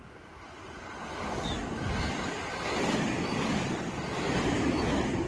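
Electric multiple-unit train passing through a station at speed. The rush of wheels on rail and air builds from about a second in, is loudest through the middle, and fades near the end.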